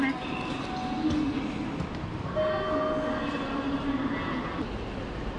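Busy railway station ambience with a voice heard over it, clearest from about two and a half to four and a half seconds in.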